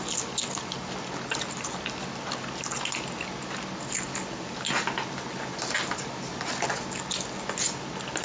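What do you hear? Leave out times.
Chewing and crunching on a breaded, deep-fried pork cutlet, in irregular clusters of short crisp crunches with pauses between.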